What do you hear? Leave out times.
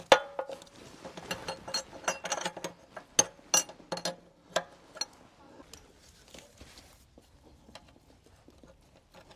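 Metal tools and hydraulic hose fittings being handled.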